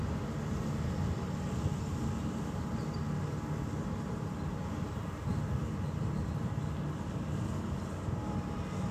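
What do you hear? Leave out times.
Catamaran passenger ferry's engines droning steadily as it passes, a low even rumble with faint steady hum tones.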